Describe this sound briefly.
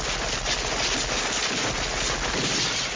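Continuous automatic gunfire from several guns firing at once, a dense, unbroken fusillade.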